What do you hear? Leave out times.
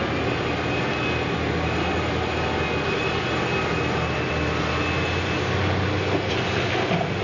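Liebherr R976 crawler excavator's diesel engine running under load with its hydraulics.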